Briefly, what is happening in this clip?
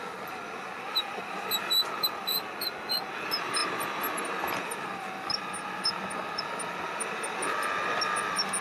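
LGB garden railway locomotive running: a steady electric motor and gear whine that wavers in pitch and grows louder as the train approaches, with high squeaks from the wheels on the track.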